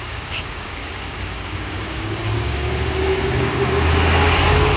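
Steady rain on a wet street, with a passenger van driving closer on the soaked road. Its engine and tyre hiss grow steadily louder over the second half.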